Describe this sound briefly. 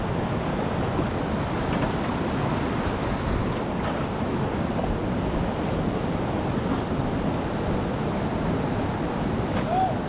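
Whitewater rapids at high flow, a steady, loud rush of churning water heard close from a kayak on the water.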